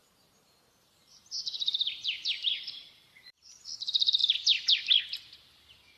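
A small songbird singing two quick trilling phrases of rapid high chirps and short downward sweeps. The first starts about a second in, the second around three and a half seconds in.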